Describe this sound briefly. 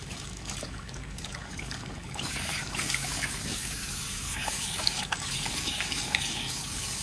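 Salon shower head spraying water through wet hair at a shampoo basin, with the water trickling and splashing into the sink.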